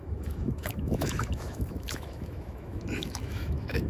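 Steady wind noise on the microphone, with a few small splashes and trickles as a hand moves through shallow seawater.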